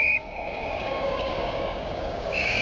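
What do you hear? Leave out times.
Ice hockey play on the rink: skates on ice and sticks and puck clacking, with a few sharp knocks spread through, over steady background noise and distant voices.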